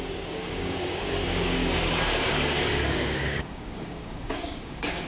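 A motor vehicle passing, its engine and road noise swelling to a peak about one and a half seconds in, then dropping off quickly. A few light knocks follow near the end.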